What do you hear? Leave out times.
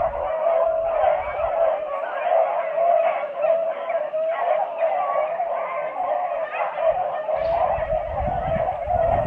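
A pack of beagles baying continuously as they run a rabbit.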